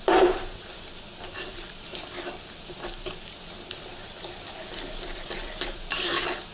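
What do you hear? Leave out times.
Gram-flour batter being mixed by hand in a ceramic bowl.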